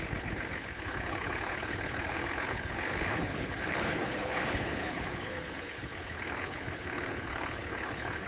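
Nissan FE6 inline-six diesel truck engine idling steadily, heard close up in the open engine bay. It is being probed for piston-ring knock because of heavy crankcase blow-by, and the mechanic hears only a very slight change in sound at cylinder number one.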